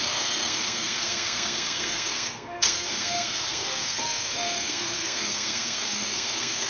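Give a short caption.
Compressed-air paint spray gun hissing steadily while spraying paint, in long bursts as the trigger is pulled and released.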